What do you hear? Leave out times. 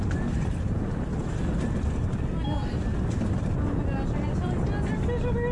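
Steady wind buffeting the microphone on an open boat, a dense low rumble throughout, with faint bits of a voice now and then.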